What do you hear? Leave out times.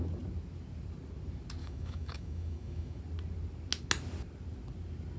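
Scattered sharp clicks and taps of small plastic squeeze bottles of fabric paint being handled and squeezed over slime, a few at a time.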